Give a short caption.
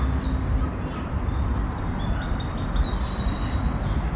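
Songbirds singing, with many short chirps and trills, over a steady low rumble of wind on the microphone.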